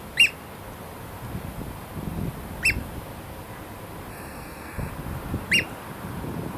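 Eurasian oystercatcher giving three short, sharp piping calls, a few seconds apart, over a low, uneven background rumble.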